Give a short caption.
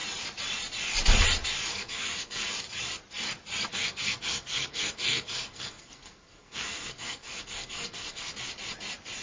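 Aerosol spray paint can hissing in many short bursts and a few longer passes as paint is sprayed onto a metal toolbox.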